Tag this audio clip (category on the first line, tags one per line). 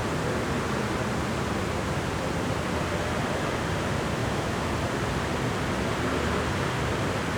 Soundscapes > Urban
nature
cassette
urban
hiss
atmosphere
vintage
lofi
ambience
saturated
noise
fieldrecording
outdoor
degraded
soundscape
park
tape
analog